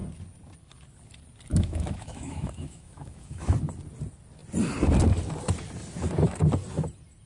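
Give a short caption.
Handling noise from a camera carried by hand: cloth rustling against the microphone, knocks and rattles, in loud irregular bursts with short quiet gaps.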